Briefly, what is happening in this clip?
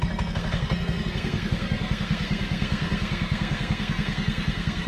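Automatic scooter's four-stroke engine running through a Suzuki Satria FU four-stroke silencer, with an even pulsing exhaust beat.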